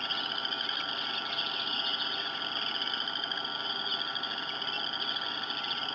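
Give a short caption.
A continuous chorus of frogs trilling, steady throughout and pitched high.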